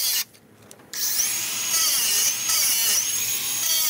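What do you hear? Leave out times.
Ridgid 18V cordless angle grinder cutting bent steel anchor bolts down flush with a concrete slab: a loud, high whine that wavers in pitch as it cuts.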